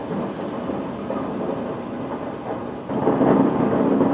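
Distant fireworks going off, their booms and crackle merging into a continuous rolling rumble that grows louder about three seconds in.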